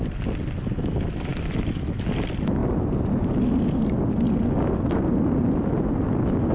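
Wind buffeting the microphone of a handlebar-mounted camera on a bicycle ridden at about 30 km/h, over a steady low rumble of tyres on paving and road. The hiss thins and the rumble grows about two and a half seconds in, with a couple of sharp clicks.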